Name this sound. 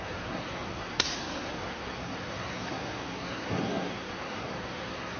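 room tone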